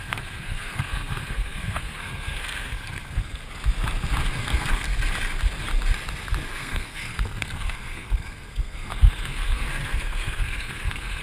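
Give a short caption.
Skis sliding and hissing through snow.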